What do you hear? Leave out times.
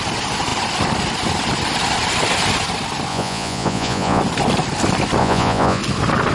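Sea surf breaking and washing up a sandy shore in a steady rush.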